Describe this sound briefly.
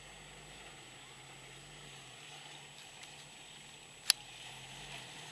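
A Jeep Wrangler YJ's engine running at low speed as it crawls through a deep, muddy water hole, with water sloshing and splashing around its tyres.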